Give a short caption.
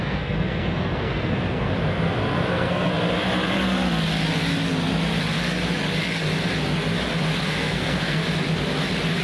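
Big-block dirt modified race cars' V8 engines running loud and continuous as the pack passes on the dirt oval.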